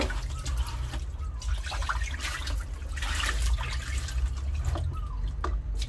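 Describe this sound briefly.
Water from a hose running and splashing into a plastic basin as goat innards are rinsed and sloshed by hand.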